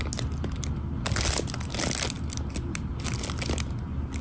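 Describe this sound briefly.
Close rustling and crinkling of fabric and burlap bedding: irregular soft clicks and scrapes.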